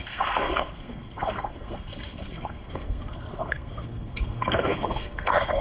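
Small waves lapping and splashing at the water's edge, in irregular washes that come and go.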